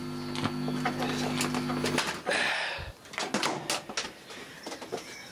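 Steady electrical buzz from the Sony boombox's speaker, cutting off suddenly about one and a half seconds in, followed by clicks and rustling as wires and a plug are handled.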